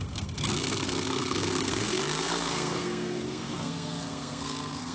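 Dirt drag race buggy's engine launching hard and accelerating away down the dirt strip, its revs climbing about a second in and again about two seconds in, then holding steadier as it pulls away.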